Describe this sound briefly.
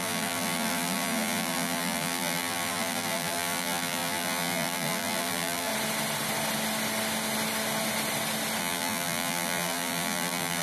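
Supersnow fan snow gun running: a steady hum from the machine under a loud, even hiss of water and air spraying from its nozzle ring.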